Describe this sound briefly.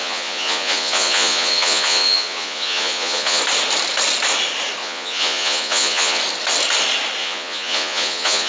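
Loaded container flat wagons of a JR Freight train rolling past at speed, their wheels clattering over rail joints in repeating clusters of clicks over a steady rumble.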